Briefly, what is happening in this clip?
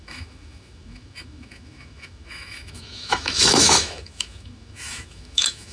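Colored pencil shading on paper in quick back-and-forth strokes, in several stretches.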